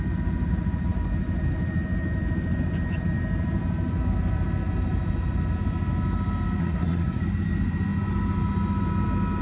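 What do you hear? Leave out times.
Helicopter engine and rotor heard from inside the cabin: a loud, steady low drone with a faint, steady high whine over it.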